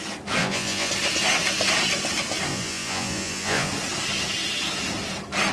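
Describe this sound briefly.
Surface-mount pick-and-place machine running, its placement head with its row of vacuum nozzles working over circuit-board panels.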